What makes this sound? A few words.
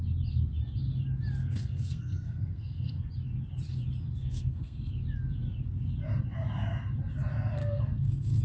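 rooster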